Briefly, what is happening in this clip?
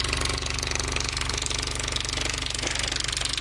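A subwoofer playing a steady, unbroken low tone to shake a thin stream of water from a garden hose running past its cone. The water splatters with a hiss over the drone.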